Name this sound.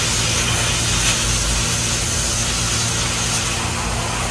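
air gun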